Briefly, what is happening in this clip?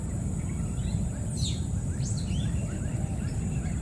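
Outdoor ambience.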